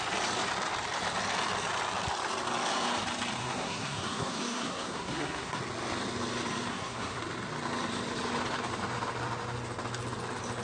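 HO scale model train running on its track: the locomotive's small electric motor hums steadily while the wheels clatter over the rails.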